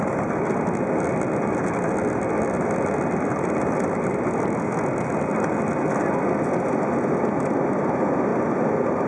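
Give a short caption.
Airbus A320's engines at take-off thrust heard from inside the cabin during the take-off roll: a loud, steady roar.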